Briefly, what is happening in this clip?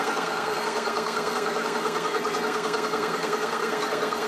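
Hafco Metalmaster AL960B metal lathe running steadily on its slow pulley at high speed, its three-phase motor driven by a VFD: a steady mechanical hum with a constant whine and a fine, fast flutter. The spindle is turning at about 610 rpm, a bit slow against the 650 rpm this setting should give.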